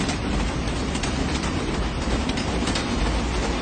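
Passenger train running, heard from inside a sleeper coach: a steady low rumble with the clatter of the wheels over rail joints.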